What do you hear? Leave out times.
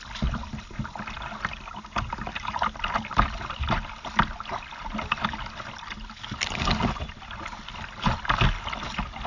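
Kayak paddle strokes dipping and splashing in the creek, with irregular knocks and water sloshing against the plastic hull, close to a camera mounted on the kayak's bow.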